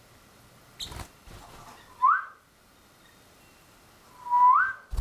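A man whistling two short rising notes about two and a half seconds apart, each sliding up, the second held low for a moment before it rises. A soft rustle near the start and a dull thump just before the end.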